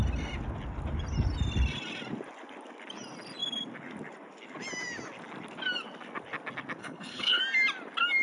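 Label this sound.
duck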